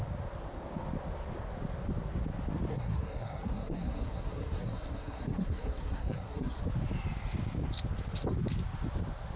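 Wind buffeting the microphone in a gusty low rumble, with scattered small knocks and scrapes from gloved hands working loose soil at a dirt-hole trap set, a couple of sharper clicks near the end.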